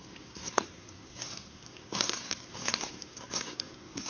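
Footsteps through forest undergrowth, with dry leaves and twigs crackling and rustling underfoot in irregular bursts and one sharp click just under a second in.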